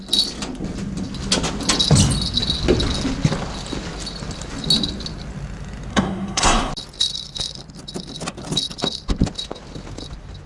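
A room key on its tag jangles and rattles against a hotel room door's knob and lock as the door is opened and pulled shut. There are repeated metal clicks, and a sharp latch click about six and a half seconds in is the loudest.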